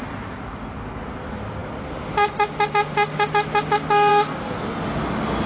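Truck horn sounding a rapid string of about eight short toots, about five a second, ending in a slightly longer blast, over the steady running of truck engines.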